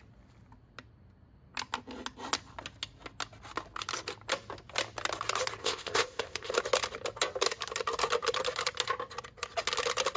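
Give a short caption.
Thin aluminium drink can being cut apart by hand.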